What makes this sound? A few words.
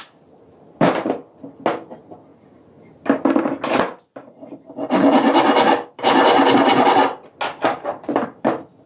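cordless drill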